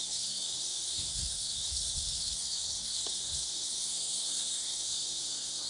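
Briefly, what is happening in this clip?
Steady, loud chorus of insects, a dense high buzzing with a pulsing shimmer at the top.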